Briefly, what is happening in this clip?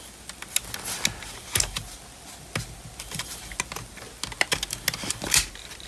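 Scattered small clicks and snaps from the case of a Sony Walkman WM-GX822 cassette recorder being prised open by hand.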